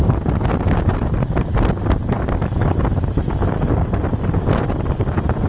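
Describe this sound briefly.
Moto Guzzi Bellagio's air-cooled V-twin running steadily at a cruise, heard from the rider's seat, with wind rushing over the microphone.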